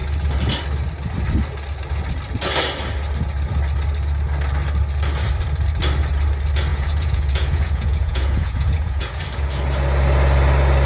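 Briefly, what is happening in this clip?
Diesel engine of an International 885XL tractor running steadily while it works an International 445 small-bale baler, with sharp clacks from the baler now and then.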